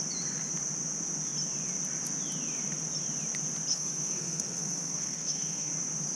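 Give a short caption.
A steady, high-pitched insect chorus, with a few faint, short downward-sliding chirps in the later part.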